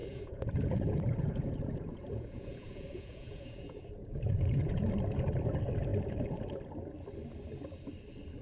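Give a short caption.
Scuba diver breathing through a regulator underwater: a short hiss on each inhale.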